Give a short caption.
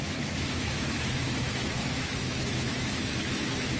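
Steady forest ambience.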